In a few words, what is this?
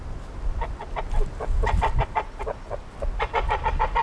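goose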